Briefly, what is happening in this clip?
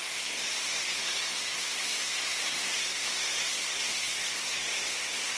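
Steady high hiss of a waterfall's rushing water, even and unchanging throughout.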